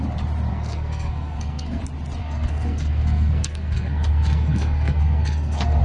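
Horse walking on a muddy pasture: faint, irregular clicks and knocks of its hooves over a steady low rumble.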